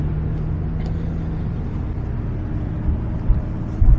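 Steady low outdoor rumble with a faint hum, then a few dull, loud thumps about four seconds in as a landing net is lifted and knocked against the boat.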